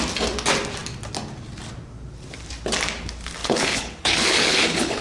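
Boots crunching and scraping over grit and debris on a concrete floor, in several drawn-out scuffs.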